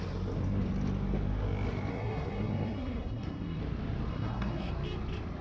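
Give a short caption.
Road traffic close by: truck and car engines running steadily.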